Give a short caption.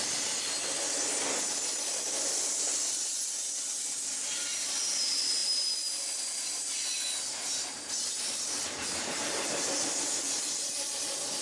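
Double-stack intermodal freight cars rolling past at close range: a steady rumble and clatter of steel wheels on rail.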